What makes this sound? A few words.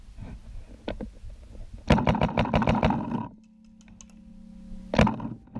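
paintball gun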